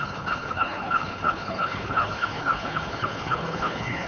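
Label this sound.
gull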